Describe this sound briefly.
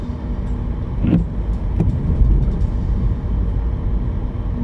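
Car driving on a snow-covered road, heard from inside the cabin: a steady low rumble of engine and tyres with a constant hum.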